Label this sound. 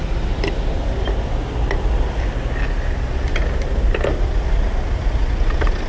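road traffic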